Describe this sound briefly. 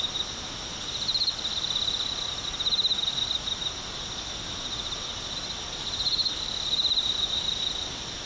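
Singing insects: a steady high-pitched trill.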